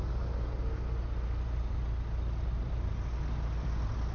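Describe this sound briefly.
Steady low rumble of a car's engine and road noise as it slows and sits stopped at an intersection, with traffic passing.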